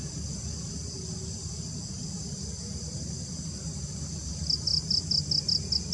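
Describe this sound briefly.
Insects chirping.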